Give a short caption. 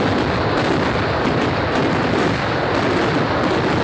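Kerala temple-festival fireworks (vedikkettu) going off in a dense barrage: explosions follow each other so fast that they run together into one loud, unbroken din with no gaps.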